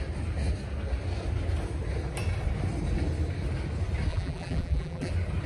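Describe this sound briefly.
Freight train cars, covered hoppers and autoracks, rolling past: a steady low rumble of steel wheels on rail.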